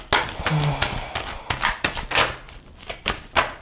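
Deck of tarot cards being shuffled by hand: a string of about ten irregular sharp card slaps and snaps with light rustling between them.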